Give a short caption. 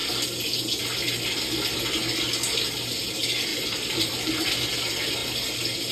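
Samsung top-load washing machine running a quick wash cycle: steady water noise over a constant low hum.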